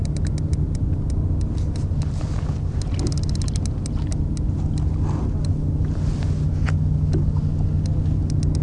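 Fishing reel clicking while a hooked striped bass is fought: irregular single ticks with short rapid runs of clicks about a third and near the end, as the drag gives line to the pulling fish.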